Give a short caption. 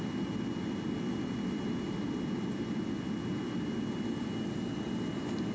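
Steady in-flight cabin noise of a Boeing 737-800: a constant low rush of airflow and jet engine hum, with a thin high whine held over it throughout.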